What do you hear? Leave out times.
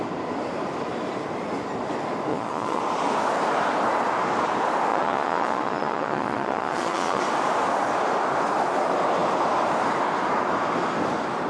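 Double-stack intermodal container cars of a Florida East Coast Railway freight train rolling steadily across a trestle bridge, a continuous rumble of steel wheels on rail with clickety-clack over the joints.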